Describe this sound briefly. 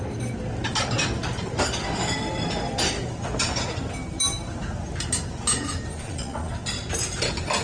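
Dining-room clatter: plates, bowls and cutlery clinking irregularly over a steady low hum of room ventilation.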